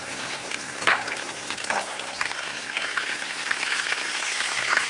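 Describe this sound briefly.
A chip-crusted fish deep-frying in hot oil, a dense steady sizzle and crackle of bubbling oil.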